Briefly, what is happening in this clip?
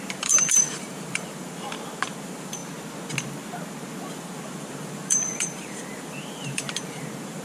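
Irregular sharp metallic clinks and ticks, some with a brief high ring, as the legs and fittings of a metal weigh tripod are set up and adjusted.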